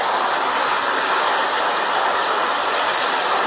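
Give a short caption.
Steady rush of fast-flowing floodwater.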